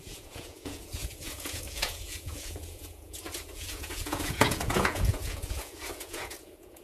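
A labradoodle's paws padding and scuffing on plastic floor-protection sheeting, with scattered light taps.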